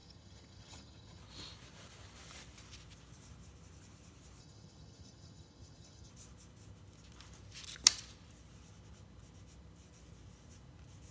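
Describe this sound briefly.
Graphite pencil shading on drawing paper.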